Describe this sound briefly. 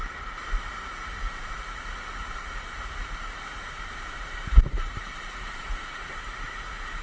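Waterfall water rushing and splashing over the rock and the rope-descending climber, a steady hiss throughout.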